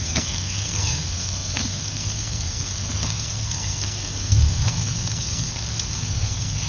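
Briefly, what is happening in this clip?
Forest ambience: a steady high-pitched hiss with a few faint short bird-like notes.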